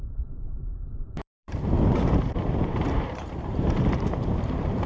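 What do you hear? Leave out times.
Wind buffeting the microphone of a camera riding on a mountain bike as it rolls fast down a dirt and gravel trail, with the rumble and rattle of the ride underneath.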